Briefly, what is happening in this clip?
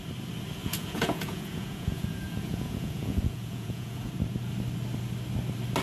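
Electric fan humming low and steady. Over it come scattered sharp clicks and clanks of metal tongs against a stainless steel tray.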